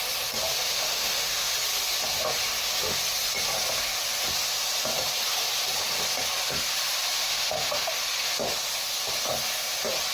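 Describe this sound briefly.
Chicken pieces sizzling steadily in hot ghee in a metal kadai, fried to take away their rawness.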